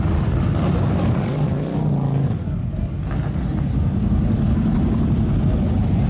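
Motorcycle engines running loudly, dipping briefly about two seconds in and then building again.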